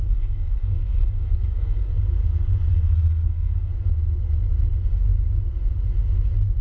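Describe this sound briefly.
Steady low rumble of a car driving along a town road, with road and wind noise.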